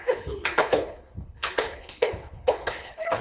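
Handclaps from a cheer routine: sharp, short claps in quick pairs and small groups, about ten in all.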